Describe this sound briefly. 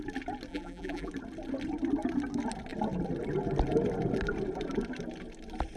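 Underwater bubbling and rushing of a scuba diver's exhaled breath, heard through the camera housing, swelling and easing off with the breathing, with scattered sharp clicks.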